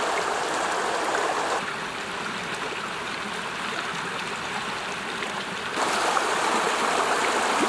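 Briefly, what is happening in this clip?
Mountain stream water flowing over rocks, heard in several clips cut together, some louder than others.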